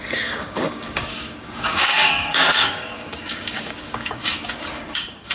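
Small metal clicks and clinks of a nut being fitted onto a bolt through the steel panels of a cargo basket, with two louder ringing metal clanks about two and two and a half seconds in, then a run of quick sharp clicks.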